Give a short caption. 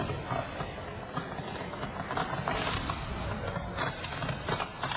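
Electrical short-circuit fire in ceiling wiring, arcing and burning.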